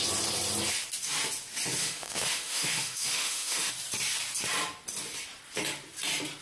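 Tap water running into a steel sink for about a second, with a low hum, cutting off suddenly. Then a hand tosses dry puffed rice in a steel bowl: crisp rustling strokes about twice a second.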